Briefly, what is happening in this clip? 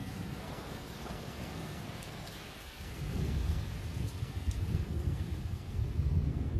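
Sound like rain with rolling thunder.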